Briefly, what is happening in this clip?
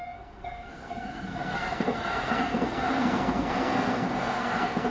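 Japanese railway level-crossing warning bell ringing in quick, even pulses while JR electric commuter trains run past.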